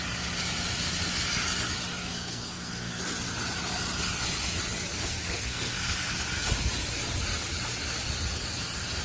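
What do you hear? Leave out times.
Garden hose spraying water in a steady stream onto freshly seeded soil.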